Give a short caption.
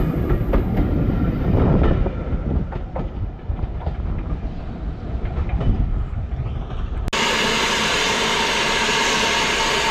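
BR Standard Class 9F steam locomotive 92214 and its carriages running into the platform.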